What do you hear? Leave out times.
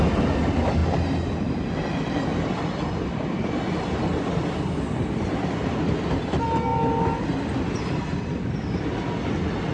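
Indian Railways passenger train passing close by.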